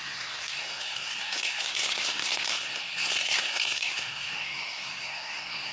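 Chayote strips sizzling in hot oil in a wok, a steady hiss. Two spells of crinkling, about one and a half and three seconds in, come from a foil seasoning sachet being shaken over the pan.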